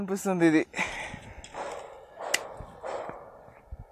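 A man's voice briefly at the start, then the rustle of crumbly vermicompost being scooped by hand and worked through a plastic sieve, with one sharp click about two and a half seconds in.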